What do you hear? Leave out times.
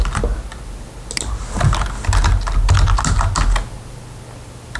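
Typing on a computer keyboard: quick runs of key clicks in several short bursts with pauses between them, over a steady low hum.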